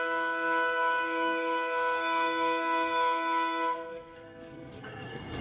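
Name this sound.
train horn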